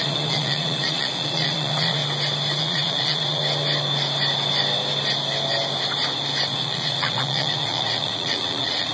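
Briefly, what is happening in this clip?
Night insect chorus: crickets chirping in a steady, evenly pulsing high trill, with a low steady hum underneath.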